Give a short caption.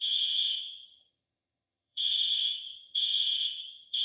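System Sensor fire alarm horn strobes sounding in sync in the temporal-3 evacuation pattern: three short blasts, a pause, repeated, after a manual pull station is activated.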